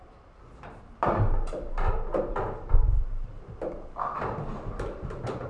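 Billiard balls clacking and rattling against each other as they are gathered from a pool table's ball return, with a few heavier knocks among the clicks.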